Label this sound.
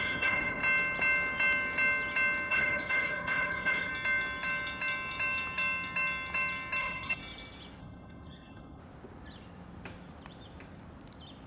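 crossing bell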